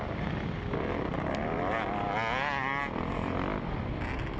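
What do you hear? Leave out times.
Motocross dirt bike engine revving hard, its pitch climbing and falling over and over as the rider works the throttle and shifts through the gears around the track.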